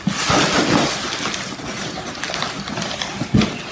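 Cardboard shipping box being handled: rustling and scraping of the flaps and packing material, with two dull thumps, about three and a half seconds in and again near the end, as the box is tipped and shifted on the table.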